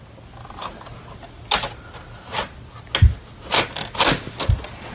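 Hard plastic toy parts clicking and knocking as a Playmobil toy car is rolled out of the firehouse garage and the garage door is worked by hand. There are about five separate clicks, spaced out, with more of them in the second half.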